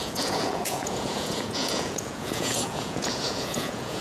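Footsteps on a pavement at a walking pace, a soft scuff about every three-quarters of a second, with a few light clicks.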